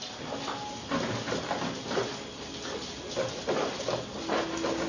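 Seven-week-old poodle puppies stirring in their pen: soft, irregular rustles, scratches and small taps as they move on the bedding and floor mat.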